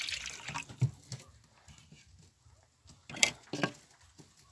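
Rustling for about the first second, then scattered knocks and clicks around a wooden rabbit hutch, the sharpest a pair of clicks about three and a half seconds in.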